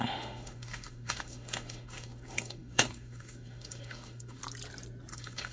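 A metal spoon stirring thick baked beans and hot dog pieces in a glass bowl: faint wet squelching with many light clicks of the spoon against the glass, one sharper about two and a half seconds in.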